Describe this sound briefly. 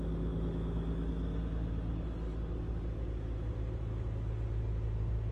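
Semi truck's diesel engine idling at close range: a loud, steady low hum.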